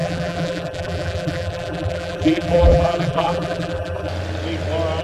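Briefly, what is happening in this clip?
Demolition derby cars' engines idling, a steady low drone.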